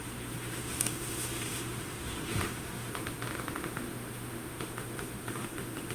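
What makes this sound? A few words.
hum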